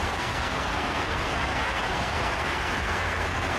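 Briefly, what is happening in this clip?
Steady traffic noise from cars driving on a wet multi-lane highway, an even wash of tyre and engine noise with a low rumble underneath.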